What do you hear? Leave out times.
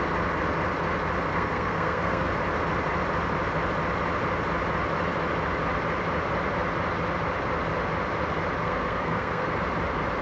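JNR DD51 diesel-hydraulic locomotive's twin V12 diesel engines running steadily at idle while the locomotive stands.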